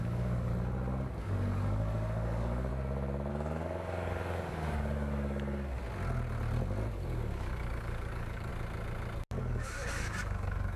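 UAZ-469 engine revving under load as the four-wheel-drive pulls through deep mud. The revs climb from about one and a half seconds in, peak, and fall back a few seconds later, then hold steady.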